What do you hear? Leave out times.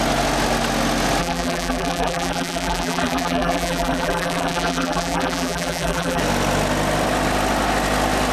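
Bobcat A300 Turbo skid-steer loader's turbocharged diesel engine running steadily while the machine drives carrying a heavy log on its forks. Its engine note shifts slightly a couple of times.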